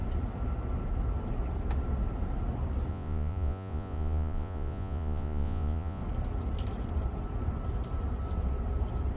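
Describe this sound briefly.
Car cruising at highway speed, heard inside the cabin: a steady low rumble of engine and tyres on the road.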